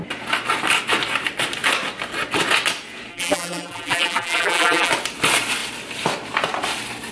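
Plastic mailer package and the plastic bag inside it crinkling and rustling as they are cut open and handled: a run of irregular crackles with a short lull about three seconds in.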